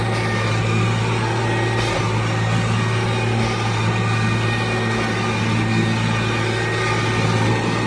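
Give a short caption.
1997 Kirby G5 upright vacuum cleaner, which has a metal fan, running while pushed over carpet.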